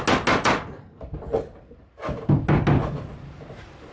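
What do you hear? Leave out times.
A small hammer tapping on the wooden window frame in quick runs of light strikes.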